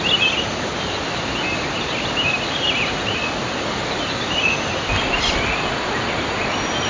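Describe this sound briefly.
Many birds chirping and twittering in short rising and falling calls over a steady background hiss.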